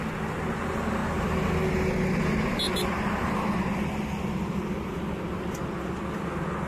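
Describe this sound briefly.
Highway traffic of heavy diesel trucks and motorcycles passing close by: a continuous engine rumble and tyre noise that swells and fades as each vehicle goes past.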